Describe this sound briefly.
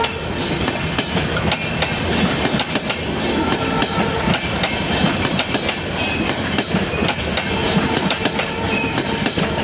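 Diesel locomotive's engine running steadily as it approaches.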